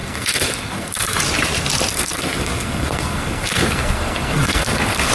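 Cut branches and twigs crackling and snapping as a pile of freshly cut brush is pulled about by hand: a string of sharp snaps at irregular intervals over a light rustle of brush.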